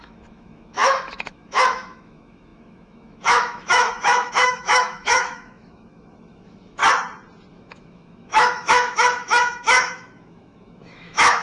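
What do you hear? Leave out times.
White cockatoo mimicking a dog's bark: short, sharp yaps in bursts of two to six, with pauses between the bursts.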